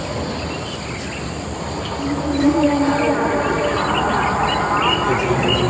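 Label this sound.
insects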